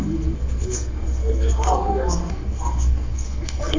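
Marker pen writing on a whiteboard: quiet strokes with faint short squeaks as the letters are drawn.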